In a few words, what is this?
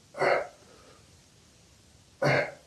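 exhalation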